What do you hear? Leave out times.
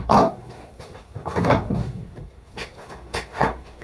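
Clear plastic fodder trays and their lids being handled on a wooden shelving rack.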